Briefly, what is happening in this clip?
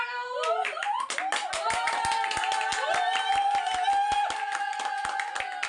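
Several people clapping quickly and steadily while voices call out together in one long, drawn-out note.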